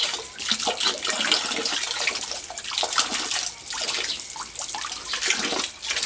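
Water pouring from a pipe into a shallow inflatable paddling pool, with irregular splashing as a child wades and moves through the water.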